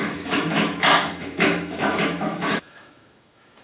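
Wrench loosening the old tub faucet's mounting nut: metal creaks and scrapes, about two strokes a second, which stop about three seconds in.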